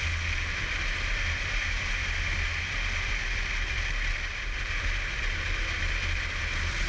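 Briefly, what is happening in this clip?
Snowmobile running at a steady cruise along a trail, its engine note wavering only slightly, with a constant low rumble and hiss underneath.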